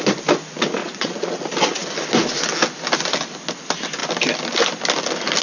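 Cardboard box and clear plastic blister packaging being handled: scattered crinkles and small clicks, with one sharp knock a little over two seconds in.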